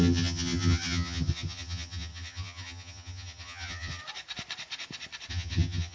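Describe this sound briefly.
A long-haired white dog panting fast and steadily with its tongue out.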